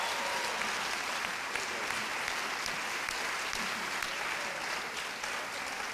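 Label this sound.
audience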